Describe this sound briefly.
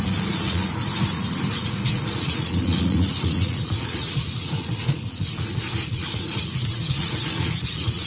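Tojiro Shirogami nakiri's carbon-steel edge stroked rapidly back and forth on a wet King 6000-grit whetstone with light pressure.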